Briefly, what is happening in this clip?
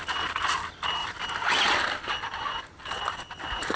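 Axial Yeti RC truck driven in short stop-start throttle bursts.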